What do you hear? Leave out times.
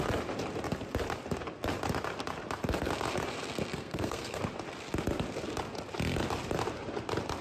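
Many fireworks and firecrackers going off at once: a dense, continuous barrage of overlapping bangs and crackles.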